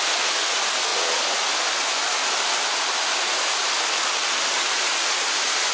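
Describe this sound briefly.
Waterfall cascading over limestone rock: a steady, even rush of falling water.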